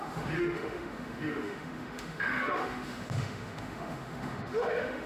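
Judo throw onto a tatami mat: a sharp impact right at the start and a second, sharper slap of a body landing about three seconds in, amid indistinct voices.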